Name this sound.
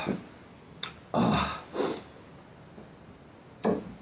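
sigh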